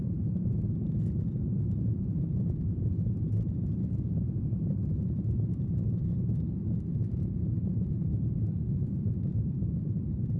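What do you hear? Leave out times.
Steady, loud low rumble of a Boeing 737-800 in flight, heard from inside the cabin: the CFM56-7B engines at climb power and the airflow over the fuselage during the climb after takeoff.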